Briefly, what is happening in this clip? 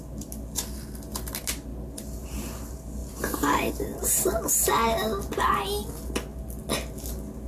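A clear peel-off face mask being slowly pulled off the skin, with faint, scattered crackles and tearing as the dried film comes away. Soft murmured vocal sounds come now and then between the crackles.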